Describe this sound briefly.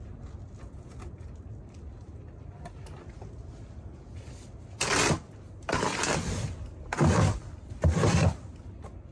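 Broom sweeping debris off wooden deck boards.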